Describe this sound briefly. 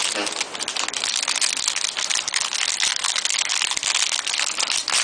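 Clear plastic wrapping and sleeved trading cards crinkling and crackling as they are handled and unwrapped, an irregular run of small crackles.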